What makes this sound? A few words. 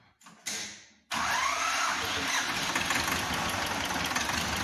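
tractor engine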